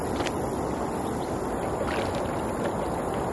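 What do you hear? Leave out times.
Steady rushing of flowing river water.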